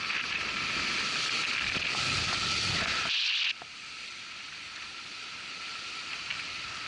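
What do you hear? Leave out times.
Wind buffeting the microphone over waves breaking and washing on shore rocks.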